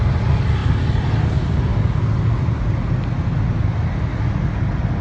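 Steady low rumble of outdoor background noise with a faint hiss above it, with no distinct event standing out.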